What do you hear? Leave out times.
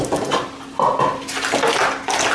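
Clear plastic storage bins clattering and knocking on a countertop as they are handled and set down, with small wrapped cheeses dropped into them: irregular clicks and knocks throughout, over a faint low steady hum.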